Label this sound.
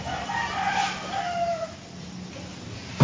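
rooster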